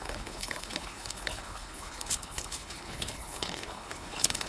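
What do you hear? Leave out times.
Wicker bicycle basket and its wire cover rattling and clicking irregularly as the bike rides along, over a steady low rumble of wind and road.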